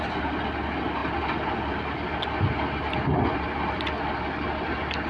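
New Holland combine harvester's engine running steadily, with a light knock and then a louder heavy thump about three seconds in.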